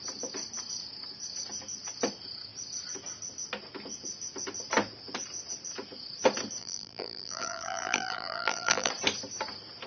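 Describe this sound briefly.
Scattered light clicks and taps of plastic printer parts being handled as the carriage and flex cable are pushed back into an Epson L3110 printer.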